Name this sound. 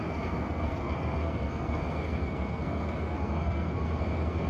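diesel locomotive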